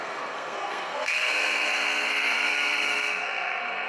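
Ice rink scoreboard buzzer sounding once, a steady harsh buzz lasting about two seconds that starts just over a second in and cuts off abruptly.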